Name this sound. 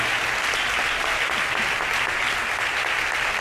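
applause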